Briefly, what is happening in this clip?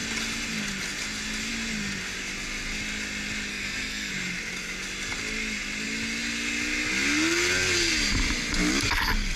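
Yamaha snowmobile engine running under throttle.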